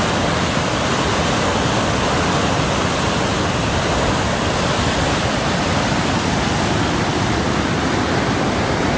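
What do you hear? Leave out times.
Floodwater rushing down a wadi in spate, a loud, steady roar of churning muddy water.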